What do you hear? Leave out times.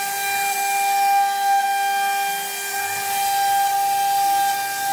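CNC router's water-cooled spindle, set to 24000 rpm, running with its bit routing grooves in a wood board: a high steady whine over the hiss of cutting.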